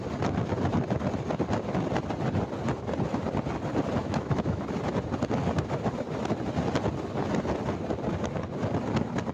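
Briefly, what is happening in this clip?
Steady rush of wind buffeting the microphone at a moving bus's window, mixed with the bus's road and engine noise.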